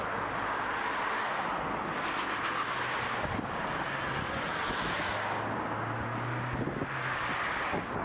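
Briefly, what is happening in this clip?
City street traffic: a steady rush of tyres and engines from passing cars.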